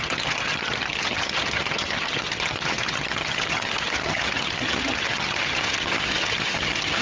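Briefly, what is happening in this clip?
Steady rain: a dense patter of drops falling close by.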